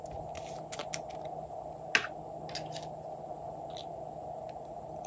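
Small plastic lip balm container being handled, opened and scraped out with a thin metal stick: a handful of sharp plastic clicks, loudest about a second in, with light scraping between them.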